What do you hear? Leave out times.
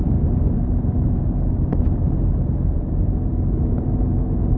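Motorcycle engine and exhaust running at a steady cruise, the engine note holding even.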